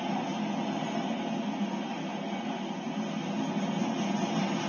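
Freight train of covered hopper cars rolling past close by: a steady rumble of steel wheels on the rails.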